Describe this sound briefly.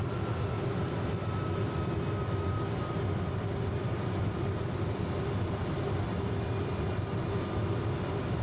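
Simulated Airbus A320 cockpit sound in a full flight simulator on approach: a steady low rumble of engine and airflow noise, with faint thin whines that slowly sink in pitch.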